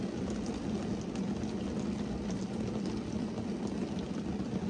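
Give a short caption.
Rain falling steadily on a car's windscreen, heard from inside the car: a dense, even patter of drops over a low, steady rumble.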